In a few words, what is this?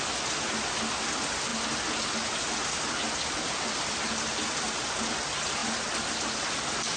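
rain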